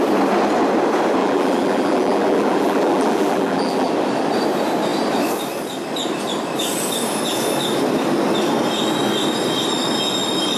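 MBTA Orange Line subway train running past along the platform in an underground station, a loud steady rumble of wheels on rail. From about halfway a high-pitched wheel squeal joins in and grows strongest near the end.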